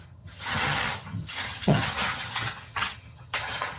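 Rustling and a few light clicks and taps as small 3D-printed plastic crown pieces are handled and set in place.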